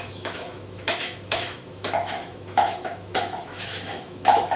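A kitchen utensil scraping and tapping against a small jug as melted chocolate and butter are scraped out into a food processor, in short strokes about two a second, loudest near the end.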